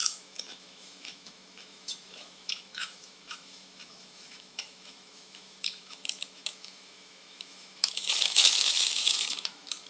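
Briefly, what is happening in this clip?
A person chewing and crunching food close to the microphone, with scattered small crunches and mouth clicks.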